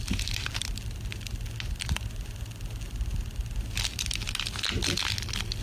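Plastic shrink wrap on a bar of soap crinkling and crackling as it is handled, in scattered short clusters that come thickest about three and a half to four and a half seconds in.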